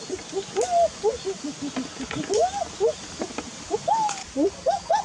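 Domestic hen cackling: a quick run of short clucks with some longer rising-and-falling notes, the cackle a hen gives around laying an egg. A few sharp clicks cut through it.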